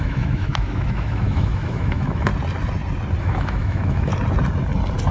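Steady low rumble of a car driving along, with wind buffeting the microphone and road noise. Two brief faint ticks, one about half a second in and one about two and a half seconds in.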